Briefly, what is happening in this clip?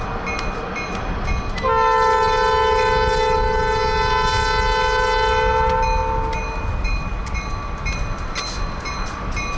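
Diesel locomotive air horn sounding a chord of several notes.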